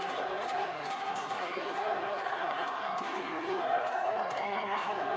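Basketballs bouncing on the court, several short, irregular thuds overlapping, over a background of people talking in the arena.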